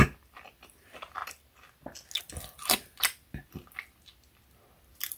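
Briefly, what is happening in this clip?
Close-up chewing and biting of an English muffin spread with peanut butter and honey: many small irregular mouth clicks.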